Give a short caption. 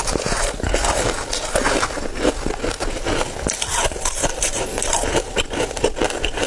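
A person biting and chewing ice close to the microphone: dense, unbroken crunching with no pauses.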